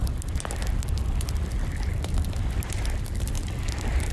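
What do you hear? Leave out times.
Low rumble of wind on the microphone, with scattered sharp clicks and crackles.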